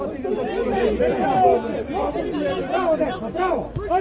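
Several indistinct voices talking and calling out over one another in the background, quieter than close speech.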